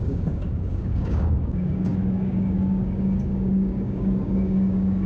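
Steady low machinery hum, with a constant low tone that grows stronger about two seconds in.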